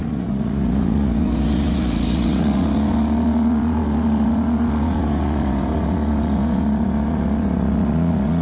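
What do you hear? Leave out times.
Can-Am Outlander XMR 1000 ATV's V-twin engine, fitted with a Big Gun exhaust, running under way on a muddy trail.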